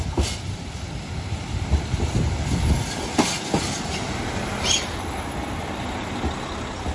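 Limited express Hokuto, a KiHa 261 series diesel train, pulling slowly into a station platform: a steady low rumble of wheels and engines, a few sharp clacks over the rail joints and a brief wheel squeal about four and a half seconds in.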